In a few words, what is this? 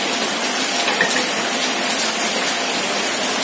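steel rods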